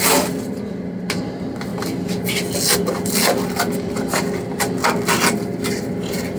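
Fingers picking and scratching at the flap of a cardboard baking soda box: a scatter of small scrapes and clicks, with a brief rustle about half a second in.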